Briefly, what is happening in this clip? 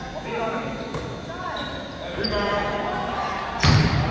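A basketball being dribbled on a hardwood gym floor, with sneakers squeaking and indistinct shouts and chatter from players and spectators, all echoing in a large gymnasium.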